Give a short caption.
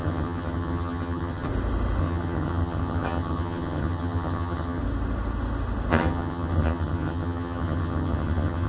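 Backhoe loader's diesel engine running steadily with a low rumble, a few faint clicks over it.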